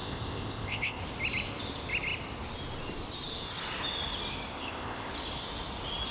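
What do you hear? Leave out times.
Several small songbirds singing.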